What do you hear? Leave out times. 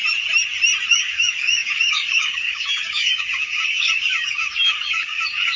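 A huge flock of young domestic ducks calling all at once: a dense, continuous chorus of high-pitched overlapping calls.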